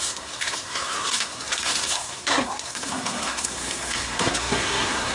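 Irregular clicks, knocks and scraping of hands working inside a camper's open absorption fridge to fit an internal barrier, with one louder knock about two and a half seconds in. A steady low hum runs underneath.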